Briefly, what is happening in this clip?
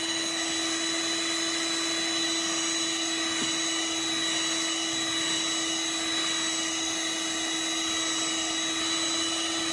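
Electric hand mixer running at a steady speed, its twin beaters whipping eggs and sugar into a thick, fluffy sponge cake batter. The motor hum holds one steady pitch.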